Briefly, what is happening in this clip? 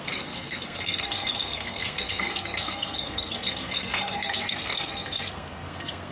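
Utensils and dishes clinking, with scattered light taps and clicks of metal or glass against a bowl or plate during food preparation.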